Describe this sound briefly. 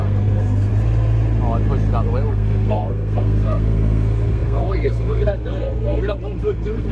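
Kubota RTV 900 utility vehicle's three-cylinder diesel engine running steadily under load as it drives over grass.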